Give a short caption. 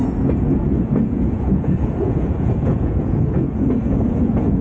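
Express train's LHB passenger coaches running along the track, heard from an open door.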